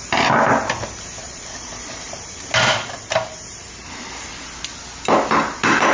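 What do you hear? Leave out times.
Pressed-steel Tonka toy truck parts being handled and pried apart with a tool on a workbench: irregular metal clinks and knocks.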